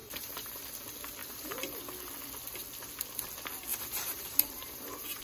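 Metal ladle working miso through a stainless mesh miso strainer in a pot of simmering soup: soft scraping and small clicks, with a few sharper clicks of the ladle against the strainer near the end.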